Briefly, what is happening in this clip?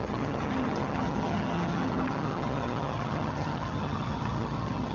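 A road vehicle passing.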